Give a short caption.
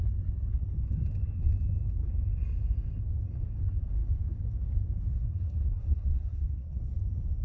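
Steady low road noise of a car driving over an old brick road, heard from inside the cabin, with scattered light clicks and rattles.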